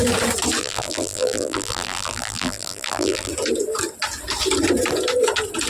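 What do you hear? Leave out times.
A flock of domestic pigeons cooing continually, many birds overlapping, with frequent short clicks and scuffles among them.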